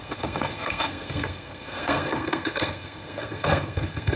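Hands working wires into a plastic switch board: scattered light clicks and taps of wire and fingers on the plastic board and its terminals, with a quick run of clicks about two seconds in and a sharper tap near the end.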